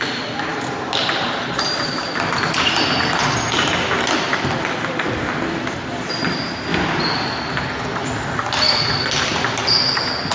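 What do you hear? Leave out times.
Table tennis balls clicking off tables and bats in rallies at several tables at once, a quick irregular patter of short, high pings in a large sports hall.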